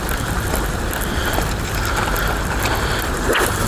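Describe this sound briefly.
Steady low outdoor rumble of wind and sea water.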